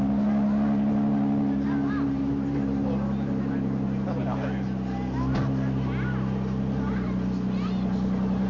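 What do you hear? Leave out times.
Ford GT's twin-turbo V6 running loudly at a steady, constant pitch.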